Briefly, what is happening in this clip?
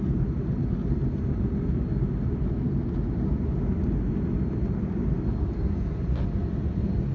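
Airliner's turbofan engines at takeoff thrust, heard from inside the cabin as a loud, steady low rumble while the plane lifts off and climbs.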